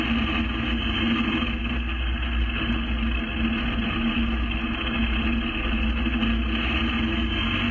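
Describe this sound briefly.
Gyrocopter engine idling steadily on the ground, a constant low drone with a fixed pitch that does not rise or fall.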